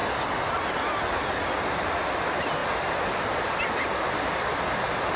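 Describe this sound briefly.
River water rushing steadily, an even noise with no breaks.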